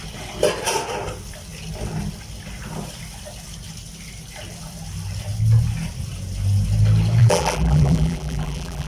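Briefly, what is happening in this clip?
Water running steadily from a wall tap into a basin of water while dishes are rinsed by hand, with four brief louder knocks from the dishware being handled.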